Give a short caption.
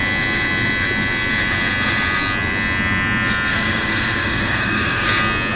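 Manscaped Lawn Mower 4.0 cordless body trimmer running, a steady, quiet electric buzz with a high whine, its blades held against the skin of the belly.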